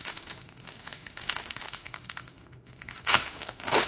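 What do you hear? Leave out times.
A trading card pack's foil wrapper being torn open and crinkled by hand. It starts with faint handling ticks.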